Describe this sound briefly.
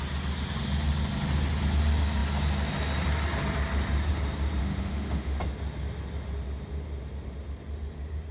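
A South West Trains Class 159 diesel multiple unit pulls away and passes close by. Its diesel engines throb low and steady under a faint whine that rises slowly as it gathers speed.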